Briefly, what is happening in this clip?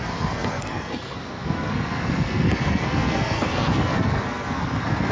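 Road traffic on a city street: a steady wash of passing cars and trucks, with the low hum of engines rising and fading as vehicles go by.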